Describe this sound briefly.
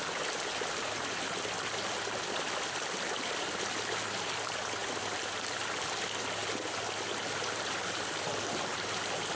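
Lake drain outlet pipe discharging a steady stream of muddy water that splashes down below its mouth. The drain is running freely, its beaver clog cleared.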